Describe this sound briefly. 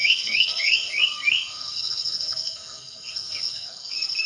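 Outdoor background of insects and birds calling.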